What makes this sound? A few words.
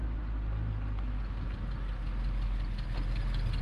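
car engine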